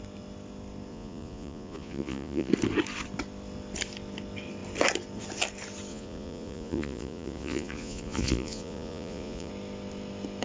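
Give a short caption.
Hands handling zipped fabric and plastic pouches in a bag.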